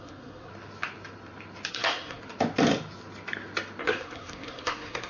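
Small cardboard box of gel nail polish being opened and the bottle handled: irregular clicks, taps and crinkles of packaging, the loudest about two and three seconds in.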